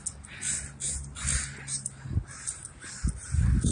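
A large flock of crows cawing overhead, many short harsh calls repeating and overlapping, about two or three a second. A low rumble joins in near the end.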